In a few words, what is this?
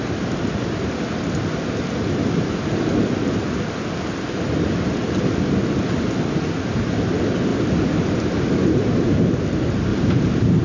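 thunderstorm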